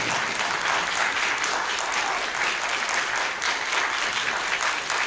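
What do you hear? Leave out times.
Audience applauding.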